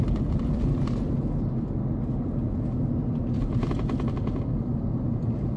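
Car driving, with steady engine and road noise heard from inside the cabin. Brief stretches of rapid clicking or rattling come about half a second in and again around three and a half to four and a half seconds in.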